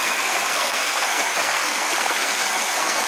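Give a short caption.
Small muddy creek swollen by heavy rain, rushing and splashing over rocks in a shallow channel: a steady rush of water.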